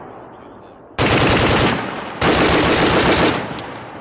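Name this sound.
machine gun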